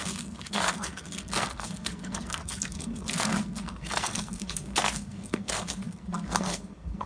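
Irregular rustling and crackling, with sharp crackles every half second or so, over a steady low hum.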